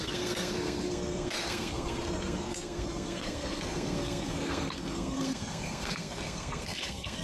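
Bamboo stems knocking and clacking, with irregular sharp cracks, and bamboo leaves rustling as a person pushes through and handles a thick clump of bamboo.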